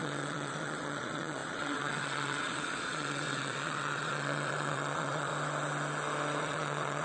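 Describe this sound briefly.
Pressure washer starting up.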